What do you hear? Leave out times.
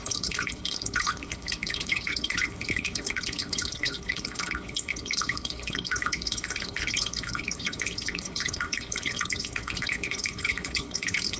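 Aquarium filter return water trickling and splashing into a shallow turtle tank: a continuous, rapid patter of small drips, over a steady low hum from the pump.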